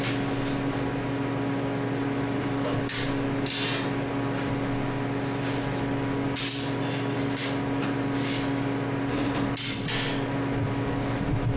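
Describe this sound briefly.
Scattered metal clinks and knocks of bolts and hand tools being handled against a steel mower frame, over a steady hum.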